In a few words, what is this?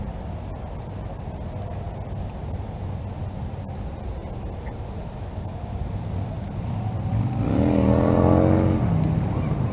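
cricket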